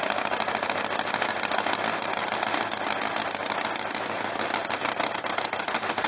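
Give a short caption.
Supercharged, nitromethane-burning V8 of a 1977 Top Fuel dragster, open-headered, running steadily at idle with a dense, rapid crackle of firing pulses, extremely loud.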